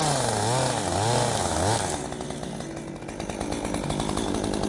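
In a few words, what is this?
chainsaw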